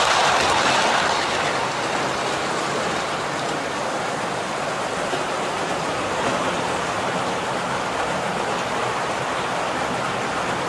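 00 gauge model train running past close by, its coach wheels rolling over the track with a rushing rattle. The sound drops sharply about a second in, and a quieter steady running noise carries on.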